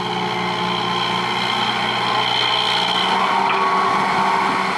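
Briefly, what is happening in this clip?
Hitachi EX120 hydraulic excavator's diesel engine running steadily under load as it digs and moves soil, its tones shifting a little as the hydraulics work.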